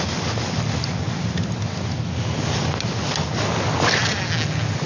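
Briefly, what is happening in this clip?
Kayak paddle strokes: water splashing and dripping from the paddle blades.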